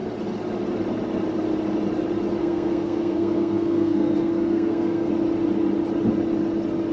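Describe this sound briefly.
Aircraft pushback heard from the nose gear: a tug's engine and the Boeing 787-9 run together as a steady mechanical noise. A whine in it sinks slowly in pitch, and the low rumble swells.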